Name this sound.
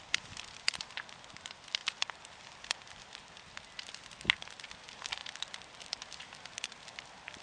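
bonfire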